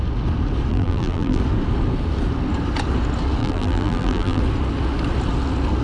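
Steady wind rumble over the camera's microphone while riding along a road.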